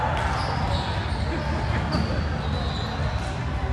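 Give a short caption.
Busy indoor volleyball gym: balls bouncing and being hit on the hard court floor across several courts, with players' indistinct chatter and calls echoing in the hall. A few short, high squeaks of shoes on the court stand out now and then.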